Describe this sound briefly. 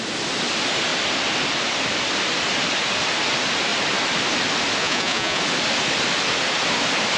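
Tortum Waterfall, a 48-metre fall: the steady rush of water falling.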